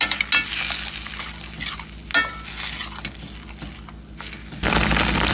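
Metal spoon stirring thick ground chutney in a stainless steel pan, with a few sharp clicks and scrapes of the spoon against the pan in the first couple of seconds. A steady faint hiss sets in near the end.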